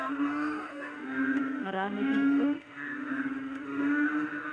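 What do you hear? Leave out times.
Frog calling loudly after rain.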